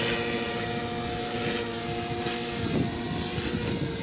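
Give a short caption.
Beam 450 radio-controlled helicopter flying, its motor and rotor blades whining steadily.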